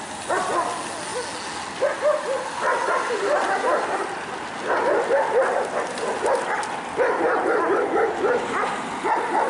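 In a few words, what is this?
dog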